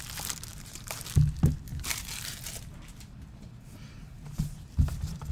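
Plastic shrink-wrap crinkling and tearing as it is stripped off a sealed trading-card box, with a few dull thumps of the cardboard box being handled and set down on the table.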